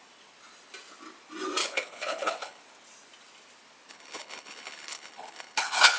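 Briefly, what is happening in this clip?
A few light kitchen clinks and handling sounds.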